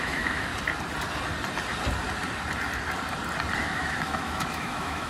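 G gauge model train running along its track, heard from on board: a steady motor and wheel hum with a constant high whine and occasional short clicks.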